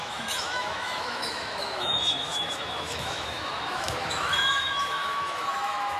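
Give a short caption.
Indoor volleyball rally in a large, echoing gym: the ball being struck and bouncing, sneakers squeaking on the hardwood court, and a steady chatter of players' calls and spectators' voices.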